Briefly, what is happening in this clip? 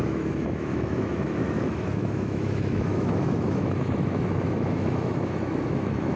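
Motorcycle engine running steadily while riding, its note rising and falling a little with speed, with wind rushing over the microphone.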